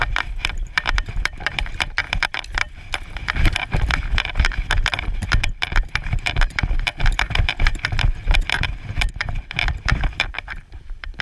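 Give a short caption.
Rapid, irregular footsteps crunching through snow, with heavy thumps and jostling of a body-worn camera as the wearer runs.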